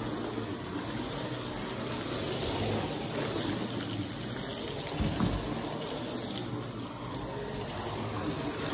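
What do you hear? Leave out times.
Upright vacuum cleaner running steadily on carpet, its rushing noise swelling and easing as it is pushed back and forth.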